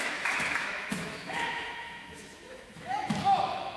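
A group of young people's voices and calls echoing in a large sports hall, with a dull thump about a second in and a louder one with a short shout near the end.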